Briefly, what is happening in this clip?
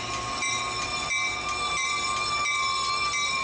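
A train running past on the BNSF Chicago Sub.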